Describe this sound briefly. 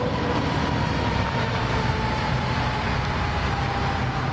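Fire apparatus sirens with engine and road noise: a mechanical Q siren winding down in long, slowly falling wails.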